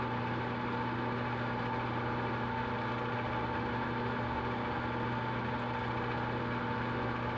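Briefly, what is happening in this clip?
Milling machine spindle switching on and running steadily at constant speed while a drill bit bores a hole 1 inch deep in an aluminum bar.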